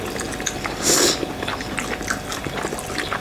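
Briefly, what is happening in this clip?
Close-miked eating sounds of two people eating fufu, okra soup and grilled mackerel by hand: quiet chewing with many small scattered clicks.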